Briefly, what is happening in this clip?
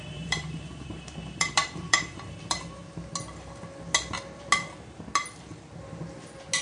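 Diced bell pepper being tipped off a ceramic plate into a nonstick wok of frying onions: an irregular string of sharp clicks and knocks as the plate and a spoon tap against the pan and pieces drop in.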